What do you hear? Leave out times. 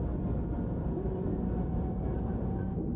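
JR Shikoku 7000 series electric train heard from on board: the unrenewed car's Hitachi GTO-VVVF inverter and traction motors give several whining tones that climb in pitch together as the train accelerates, over the steady rumble of wheels on rail.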